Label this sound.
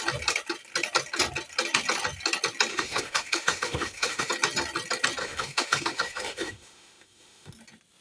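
sewing machine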